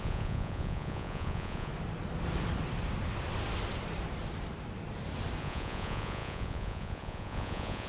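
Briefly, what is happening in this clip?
Heavy harvest machinery running steadily, with wind buffeting the microphone.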